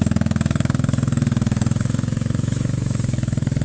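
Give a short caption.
Yamaha Grizzly ATV's single-cylinder four-stroke engine running under load as the quad wades through a long, flooded mud hole.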